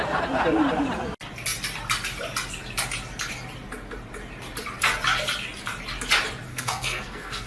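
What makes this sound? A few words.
hair dryer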